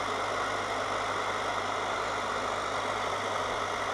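Riello oil burner's motor, fan and fuel pump running steadily with a constant hum, but not firing: the fuel solenoid valve gets only 60 V instead of its 230 V, so it stays shut and no oil is sprayed.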